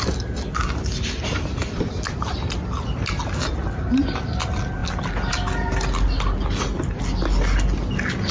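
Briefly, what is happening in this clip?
A person chewing and eating close to the microphone, with many small irregular clicks of mouth sounds.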